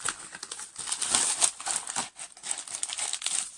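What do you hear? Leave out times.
Cardboard and crinkly paper packaging being torn open and crumpled by hand, a busy, irregular rustling and tearing.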